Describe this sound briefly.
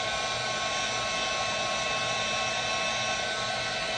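Heat gun running steadily, its fan blowing hot air to melt and smooth the inside walls of a paraffin-wax lantern.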